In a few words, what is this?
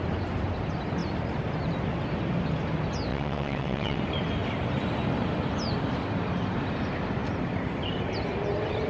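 white-eye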